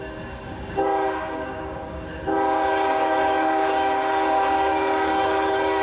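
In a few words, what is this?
train horn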